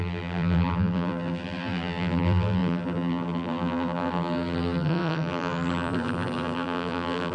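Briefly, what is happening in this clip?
Pro Stock semi truck diesel engine under full load pulling a weight-transfer sled.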